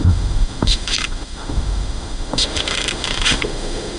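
Pages of a hardback book being handled and turned: soft paper rustles and small clicks, with one sharp click about a second in and a longer rustle around three seconds in.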